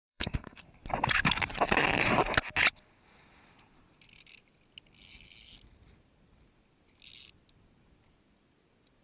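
Handling noise on an action camera's housing: a hand grips and adjusts the camera, making loud scrapes and knocks for about two and a half seconds. A few short, faint hissing bursts follow.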